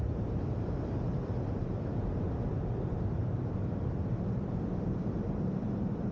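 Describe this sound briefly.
Automatic car wash's air dryer blowers blowing on the car: a steady rush of air with a deep rumble underneath, heard from inside the car.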